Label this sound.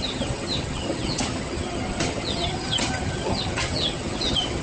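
birds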